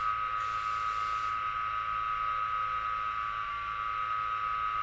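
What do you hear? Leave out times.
Model train standing with a steady hum made up of several high tones.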